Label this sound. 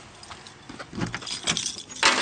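keys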